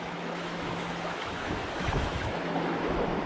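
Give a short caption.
Steady rush of river water running through small class 1 rapids.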